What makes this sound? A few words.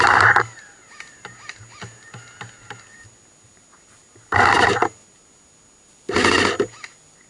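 airsoft gun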